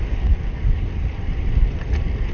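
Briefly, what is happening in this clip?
Wind rushing and buffeting over the microphone of a handlebar-mounted camera on a road bike moving at speed: a steady, low, fluttering rumble.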